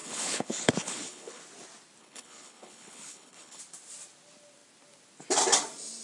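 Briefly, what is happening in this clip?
A handheld phone being moved about close to its microphone, with scattered clicks and rubbing.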